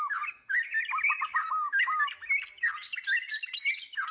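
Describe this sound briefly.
Yellow-vented bulbuls (trucukan) chattering in a dense, overlapping stream of bubbly phrases.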